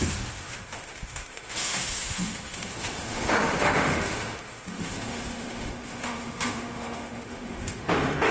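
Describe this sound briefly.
Horizontal flow-wrapping machine running with a steady low hum.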